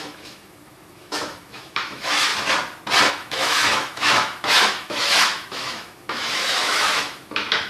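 Hands kneading crostata pastry dough, a run of rubbing, pushing strokes at roughly two a second, with one longer stroke near the end.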